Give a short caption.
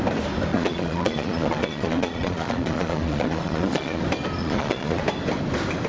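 Freight train of covered hopper cars rolling past close by, the wheels clicking over rail joints in a steady clatter.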